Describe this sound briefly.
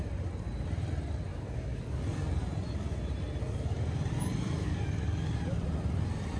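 Bajaj Pulsar 150 single-cylinder motorcycle running along the road, heard from on the bike, with a steady rumble of engine and wind noise.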